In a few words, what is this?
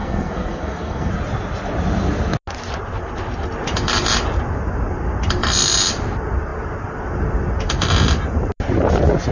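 arc welder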